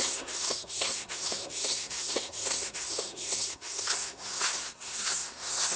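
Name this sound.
hand plane sanding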